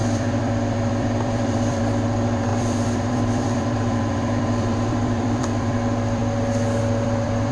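Steady low electrical hum with a few held tones, from a motor-driven appliance running in the room. Faint brief rustles of a boxed toy being handled sit over it.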